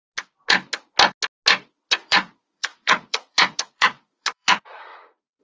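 Small magnetic balls snapping together in a quick series of sharp clicks, about three a second. Near the end comes a brief, softer scraping rattle.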